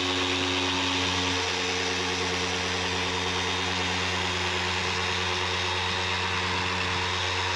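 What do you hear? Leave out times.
Small cordless polisher running steadily with a foam pad on a plastic headlight lens, its motor holding one even pitch.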